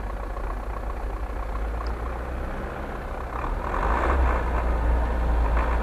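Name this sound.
truck engine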